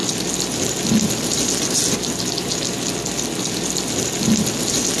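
Hot baked casserole sizzling with a steady fine crackle, just out of the oven.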